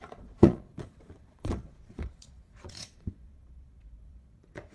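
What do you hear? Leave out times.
Cardboard trading-card box being handled: a string of short knocks and rustles.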